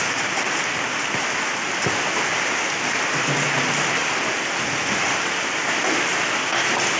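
Steady rain falling on floodwater. A few sharp knocks come through it, one about two seconds in and a cluster in the last couple of seconds.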